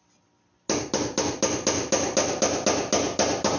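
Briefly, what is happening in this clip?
Hammer blows on wood overhead: three quick strikes.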